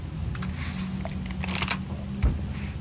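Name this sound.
computer keyboard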